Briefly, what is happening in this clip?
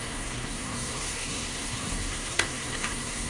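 Steak sizzling as it sears in a hot frying pan: a steady hiss with a few scattered pops, over a low steady hum.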